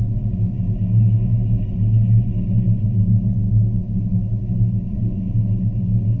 Molėtai, Lithuania, a lamp pole
Matallic lamp pole not so far from a fountain. Geophone recording.